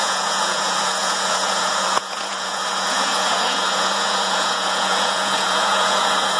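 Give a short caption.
Mini hot air popcorn maker running: its fan blowing a steady rush of hot air over a low motor hum, the kernels heating and not yet popping.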